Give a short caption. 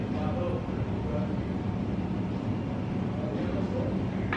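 Steady low rumble and hum of a gym's running machines, with faint voices of other people in the room.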